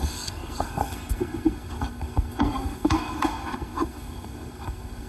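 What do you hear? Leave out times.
Handling noise from the recording camera as it is moved and set in place: rubbing and small clicks.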